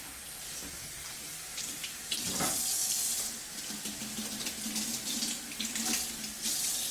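Water running from a kitchen tap into a stainless-steel sink and splashing over a wet cat being scrubbed under the stream. The flow rises and dips in loudness as the water strikes the cat and the sink.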